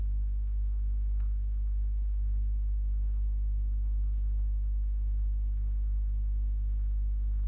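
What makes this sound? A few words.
electrical hum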